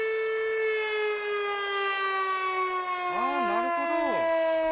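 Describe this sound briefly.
Outdoor siren on the fire brigade's tower sounding the noon signal: one long, loud tone held steady.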